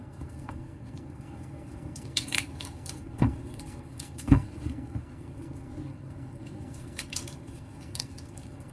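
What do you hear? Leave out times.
Boiled, chilled chicken thighs being skinned and pulled apart by gloved hands in a stainless steel bowl: soft wet squishing and tearing of skin and meat.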